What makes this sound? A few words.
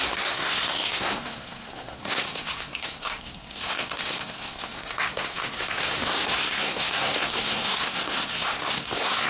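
bubble wrap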